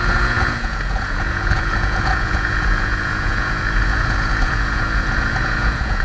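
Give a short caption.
Junak motorcycle engine pulling away and accelerating through the gears.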